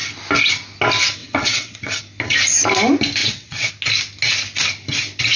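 Wooden spatula scraping and knocking around a steel pan, stirring mustard seeds as they toast in hot oil. It makes an irregular run of quick clicks and scrapes, several a second.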